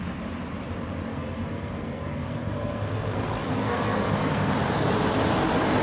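A pack of dirt-oval racing karts running together, their engines making a steady drone that grows louder from about three and a half seconds in as the pack comes closer.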